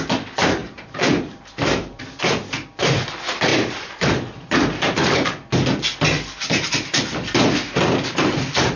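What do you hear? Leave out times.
Rhythmic knocking and tapping of desk items on folding tables, played as percussion by several people.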